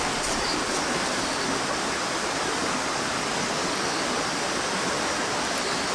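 Steady, even rushing of outdoor ambience, with a brief rustle in the first half-second.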